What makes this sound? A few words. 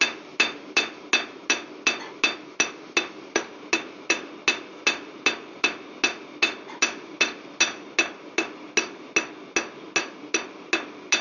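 hammer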